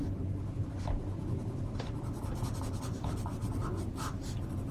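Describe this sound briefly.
Colored pencil scratching in short back-and-forth shading strokes on holographic printable vinyl sticker paper, faint, with a low steady hum underneath.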